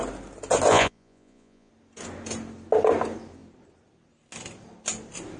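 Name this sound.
knife chopping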